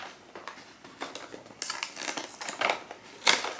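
Packaging being opened and handled: rustling and crinkling with small clicks and taps, and a few sharper clicks in the second half, as a pack of tiny instant-coffee cups is unwrapped.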